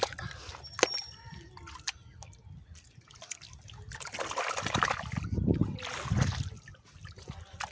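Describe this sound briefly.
Hands sloshing and squelching through wet mud and shallow muddy water in irregular bursts, with scattered small splashes and clicks.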